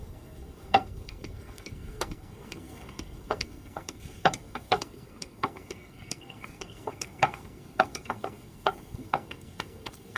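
Hands kneading a potato-and-chicken mixture in a stainless steel bowl: irregular sharp clicks and taps, one or two a second, as fingers knock against the metal bowl.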